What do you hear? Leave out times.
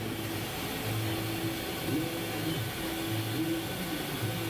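Haas VF-4SS CNC vertical mill running, with a steady machine noise.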